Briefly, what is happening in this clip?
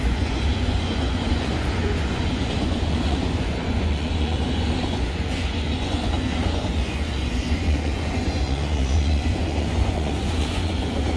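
Mixed freight train hauled by diesel locomotives running past.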